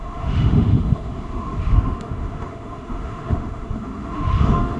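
Kick scooter's small hard wheels rolling along an asphalt street, with wind gusting on the microphone.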